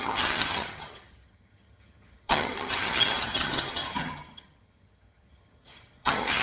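Freshly built air-cooled Volkswagen flat-four firing in three short bursts with pauses between, catching and dying each time. It runs rough because only one of its two carburetors has fuel yet.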